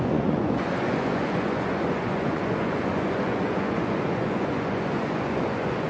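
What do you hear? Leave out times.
Rough surf breaking on a beach: a continuous heavy rush of waves, with wind buffeting the microphone.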